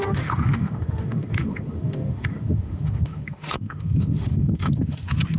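Water sloshing and gurgling around a small fishing boat, with scattered sharp knocks and clicks on the boat.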